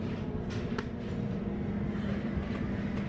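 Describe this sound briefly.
Inside a moving city bus: a steady low hum from the drivetrain.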